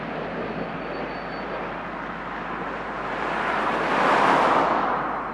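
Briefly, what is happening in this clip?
F-22 Raptor's twin turbofan jet engines heard in a flypast.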